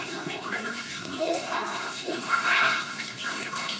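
Water sloshing faintly in a bathtub as a wet dog is rubbed down by hand, with a few soft pitched vocal sounds, one about one and a half seconds in and a brief rising one near three seconds.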